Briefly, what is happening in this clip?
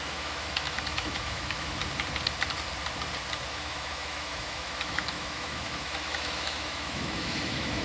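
Steady electrical hum and hiss of control-room equipment.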